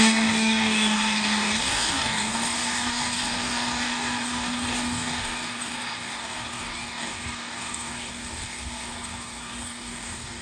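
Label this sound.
ducted fan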